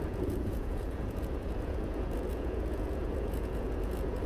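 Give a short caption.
Steady engine and running rumble heard from inside the cabin of a kindergarten shuttle van, with a faint steady high whine over it.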